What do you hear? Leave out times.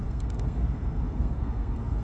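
Steady road and engine noise heard from inside a moving car's cabin, a low rumble of the tyres and motor.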